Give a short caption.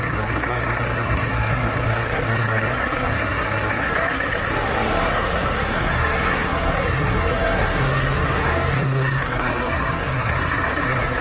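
Massey Ferguson 5600-series tractor's diesel engine running steadily, heard close up from the loader.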